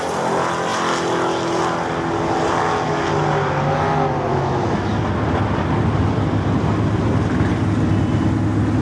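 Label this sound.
race car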